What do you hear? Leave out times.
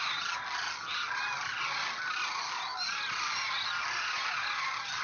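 A flock of demoiselle cranes calling in flight: many overlapping calls keep up without a break.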